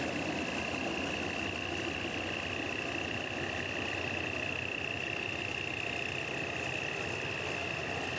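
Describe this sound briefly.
Diesel-electric locomotive of French Alsthom build running as it moves off and draws away, its engine sound over a high, steady whine.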